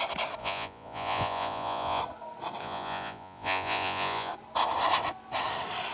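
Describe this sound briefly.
Pencil lead scratching across textured paper in short drawing strokes, with brief pauses between lines.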